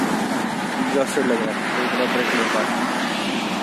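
Steady road traffic noise from passing cars and motorbikes, a continuous rushing hum with no single loud event.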